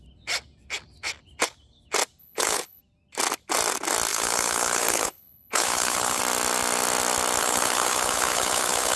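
Cordless drill with a foot-long 1/4-inch bit boring a pilot hole through a pressure-treated 4x6 timber. It starts with a string of short trigger spurts, then runs steadily for several seconds after a brief pause about halfway through.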